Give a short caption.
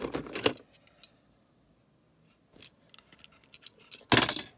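Plastic Lego bricks and pieces clattering as a hand rummages through a tub full of them.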